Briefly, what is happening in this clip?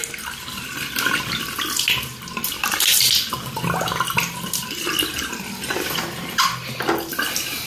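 Tap running into a sink while cupped hands splash water onto the face, rinsing off a facial cleanser.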